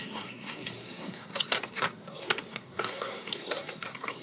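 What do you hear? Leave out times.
Metal chopsticks clinking against stainless-steel bowls, with slurping of broth and chewing: a string of irregular sharp clinks.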